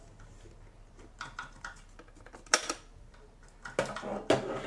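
Irregular mechanical clicks and clunks of buttons and keys being pressed, on a Commodore datasette tape recorder and a Commodore PET 2001 keyboard.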